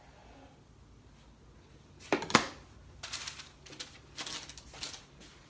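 Two sharp clacks of a chef's knife against a wooden cutting board about two seconds in, followed by a couple of seconds of rustling and crinkling as a sheet of paper is handled to wrap the cut burrito.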